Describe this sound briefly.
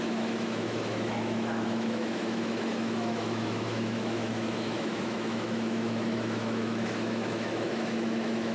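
New York City Subway R160-series car standing at the platform with its doors open.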